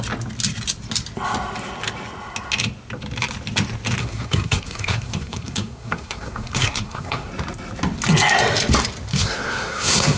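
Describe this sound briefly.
Irregular light clicks and taps of hands handling a plastic GFCI receptacle and bending its copper wires onto the terminals, with a few short scrapes of a screwdriver working a terminal screw.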